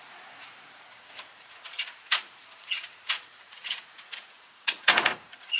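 Key rattling and clicking in a wooden door's knob lock as the lock is worked without catching: a run of sharp metallic clicks about twice a second from a second in, the loudest with a low knock of the door near the end.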